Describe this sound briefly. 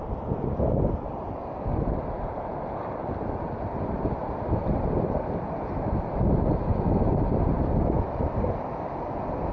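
Wind buffeting the camera microphone over the rush of river rapids, with occasional thumps.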